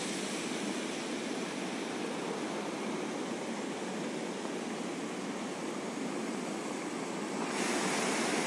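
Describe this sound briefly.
Steady rush of floodwater pouring down a rocky mountain gully.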